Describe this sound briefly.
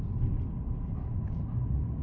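Car driving along a street: a steady low rumble of road and engine noise.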